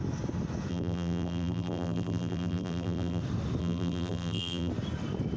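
Steady engine and road noise of a moving vehicle, with a brief high beep about four and a half seconds in.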